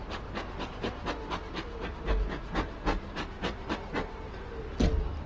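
Bee smoker's bellows pumped rapidly, puffing smoke over the hive with short airy whooshes at about four a second, stopping about four and a half seconds in. A single thump follows about five seconds in.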